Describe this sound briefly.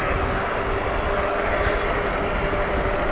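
Wind rushing over the microphone while riding an electric bike, with a steady whine of a few even tones underneath.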